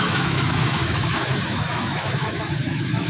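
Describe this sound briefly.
Road traffic over a railway level crossing: cars and a small pickup truck driving across the tracks, a steady hum of engines and tyres.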